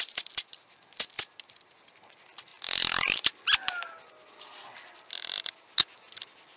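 Sped-up clicks and metallic clinks of tools, sockets and bolts while a single-cylinder EZGO golf cart engine's crankcase cover is unbolted and taken off, with a brief noisy whirr of a power tool about two and a half seconds in.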